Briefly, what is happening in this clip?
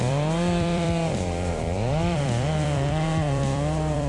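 Two-stroke chainsaw running hard.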